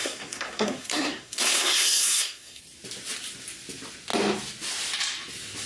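Cordless drill-driver backing screws out of plywood: a few knocks as the bit is set, then a short burst with the motor spinning up about two seconds in. In the second half, wood scrapes and rubs as the loosened piece is worked off the board.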